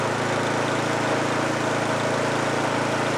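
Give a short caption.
Small single-cylinder snowblower engine running at a steady speed, spinning its bare crankshaft while emery cloth is held against the shaft to polish it.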